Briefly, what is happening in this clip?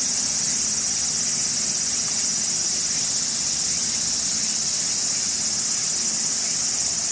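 A steady, high-pitched chorus of insects, shrilling without pause.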